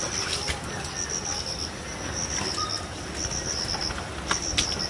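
Crickets chirping faintly in a high, pulsing trill that comes in short bursts, with a couple of soft clicks near the end.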